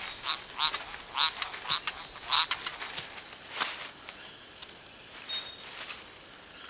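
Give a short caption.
Mantella frogs calling.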